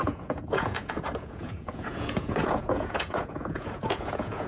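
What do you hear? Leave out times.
Hands working wires and connectors into a plastic Toyota Prius center console.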